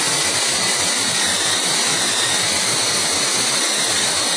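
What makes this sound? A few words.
RC helicopter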